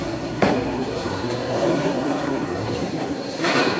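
A thin metal sheet being carried and laid onto a wooden skate ramp: a sharp knock about half a second in and a longer scrape near the end, over a steady background rumble.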